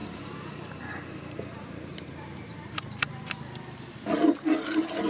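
Near quiet with a few faint clicks, then about four seconds in, a louder irregular swishing of milk as it is stirred with a long metal paddle in a large aluminium pot.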